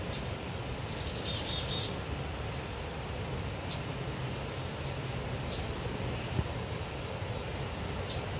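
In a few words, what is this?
bird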